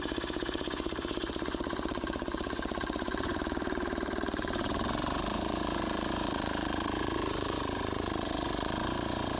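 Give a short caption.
Single-cylinder diesel walk-behind tractor engine running steadily under load while its rotary tiller tines work the soil.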